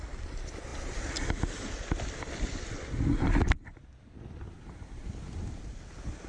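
Wind rushing over the microphone with sea noise beneath it, and a few small sharp clicks. The rush builds to its loudest as the rod is swung overhead in a cast about three and a half seconds in, then cuts off suddenly and stays quieter.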